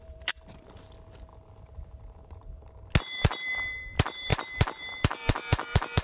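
Glock 44 .22 LR pistol firing a quick string of about ten shots, starting about three seconds in and lasting some three seconds, with steel targets ringing from the hits. A few clicks come before the shooting.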